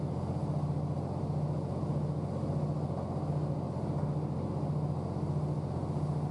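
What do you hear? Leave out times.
The Class 769 bi-mode unit's underfloor MAN D2876 diesel engine running steadily beneath the coach as the train travels, heard from inside the carriage. It is a deep, loud drone with a slow, regular throb, mixed with the train's rolling noise.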